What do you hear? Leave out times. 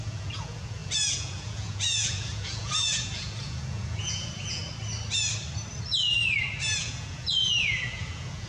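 A series of about ten high, squeaky animal calls, each falling in pitch.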